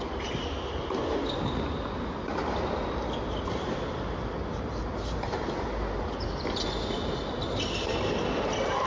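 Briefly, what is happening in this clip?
Tennis rally on a hard court.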